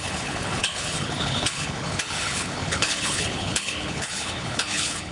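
Metal spatula scraping and knocking against a large iron frying pan, a run of sharp clinks and scrapes about two a second as cooked egg vermicelli is scooped out. A low steady rumble sits underneath.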